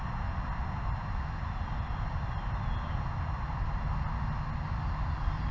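Steady outdoor background noise: a fluctuating low rumble under a broad hiss, with a few faint high chirps about halfway through and no distinct event.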